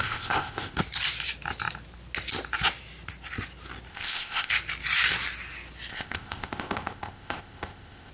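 Paper pages of a large hardcover picture book being handled and turned: faint scattered rustles and light taps, with a longer page swish about four and a half seconds in.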